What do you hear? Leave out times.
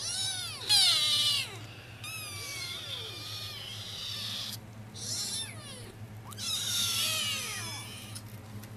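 Foster kittens mewing repeatedly: about a dozen high-pitched cries, each falling in pitch, several overlapping at times.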